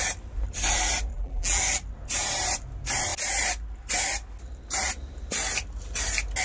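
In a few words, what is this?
spray paint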